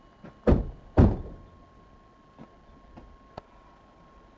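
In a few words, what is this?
thump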